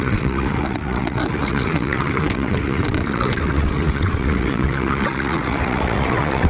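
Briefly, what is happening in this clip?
Wind blowing across the microphone over open sea water: a loud, steady, deep rumble with gusty flutter.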